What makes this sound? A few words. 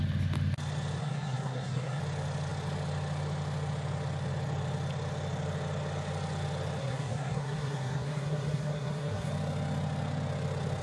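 airboat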